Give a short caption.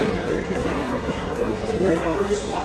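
Background chatter of many people talking at once, a steady babble of overlapping voices with no single talker standing out.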